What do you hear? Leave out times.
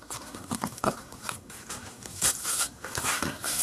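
Cardboard coin box being pried open by hand: its flaps scraping and tearing, with irregular rustles and several sharp cracks.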